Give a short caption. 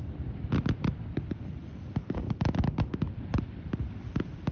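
Aerial fireworks display: a rapid, continuous barrage of shell bursts and bangs.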